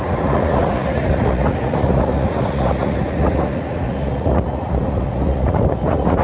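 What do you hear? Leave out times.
Norfolk Southern intermodal freight train rolling across a bridge: a steady rumble of wheels on rails, with occasional clanks.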